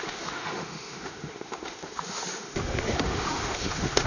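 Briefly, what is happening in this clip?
Kayak paddling on a pond: paddle strokes dipping in the water under wind rumbling on the action camera's microphone.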